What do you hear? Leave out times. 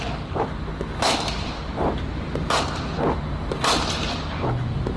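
Cricket bat striking balls in the nets.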